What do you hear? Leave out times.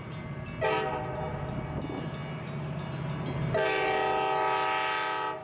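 Metra MP36 diesel locomotive's air horn played in a pattern.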